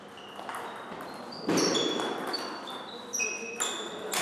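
Table tennis balls clicking on tables and bats across a hall with several tables in play: many short, ringing pings at different pitches, several a second, with louder sharp knocks about one and a half seconds in and near the end.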